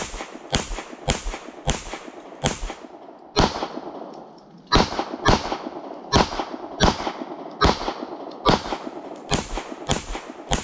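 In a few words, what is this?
pistol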